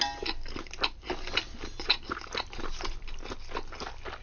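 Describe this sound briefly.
A person eating close to the microphone.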